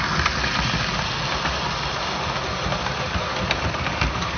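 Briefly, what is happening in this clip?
Hornby OO gauge model train running on sectional track: a steady electric motor hum with the clicking and rattling of wheels on the rails.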